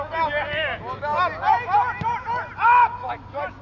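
Men's voices shouting and calling across an outdoor soccer field, with one loud call near the end.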